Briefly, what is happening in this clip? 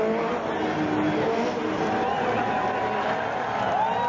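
Legends race cars running, their engines revving up and down over and over as they are driven hard, with some tyre squeal.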